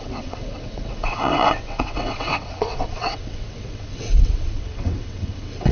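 Scratchy rustling and light knocks of handling, a dull thump about four seconds in, and a sharp click near the end as a hand takes the knob of the jukebox's wooden cabinet door.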